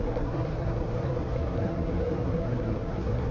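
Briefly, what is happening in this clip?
Yamaha MT-09's inline three-cylinder engine running at around 150 km/h, under heavy wind rumble on the microphone.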